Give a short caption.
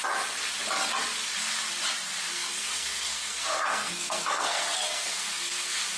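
Shredded vegetables sizzling in hot oil in an aluminium kadai, stirred with a slotted metal spatula that scrapes across the pan several times.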